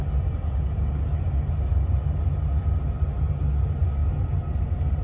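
A steady low rumble with no distinct knocks or clicks.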